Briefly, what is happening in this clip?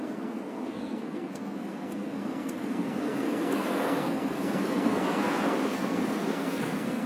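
Road traffic passing steadily.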